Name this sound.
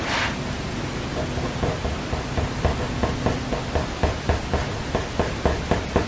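coloured pencil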